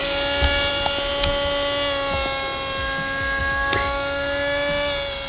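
Electric motor and propeller of a Wing Wing Z-84 foam delta-wing RC plane whining steadily in flight, with a slight drop in pitch near the end.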